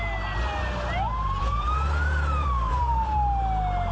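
Fire truck siren wailing: the pitch jumps up, climbs slowly, then falls slowly, repeating about every three and a half seconds, over a steady low rumble.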